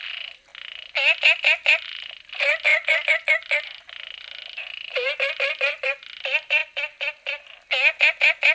綠屋民宿, Puli Township - ecological pool
Small ecological pool, All kinds of frogs chirping